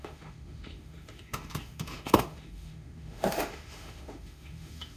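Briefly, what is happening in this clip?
Close-miked chewing of a bite of ribeye steak with the mouth closed: soft wet smacks and small clicks.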